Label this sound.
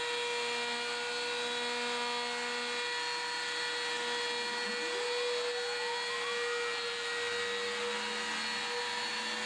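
CNC router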